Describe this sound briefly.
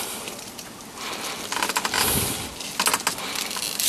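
Scissors snipping and hyacinth stalks and leaves being handled.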